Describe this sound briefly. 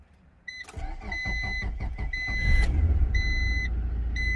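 High-mileage Acura Vigor's 2.5-litre inline-five on a cold start.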